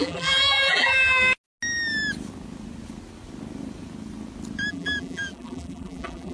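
A cat meowing in long, drawn-out calls that stop abruptly about a second in. Then a kitten gives one high falling mew, and about four and a half seconds in, three quick short mews.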